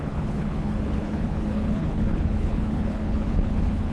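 A small boat's motor running steadily, a constant low hum over a dense rumble.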